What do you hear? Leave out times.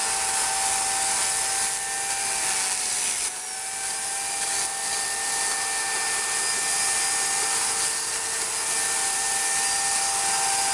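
Dolmar corded electric chainsaw running steadily with a steady motor whine as its chain cuts into a beech stump.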